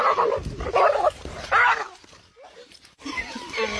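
Dog barking three times, about a second apart.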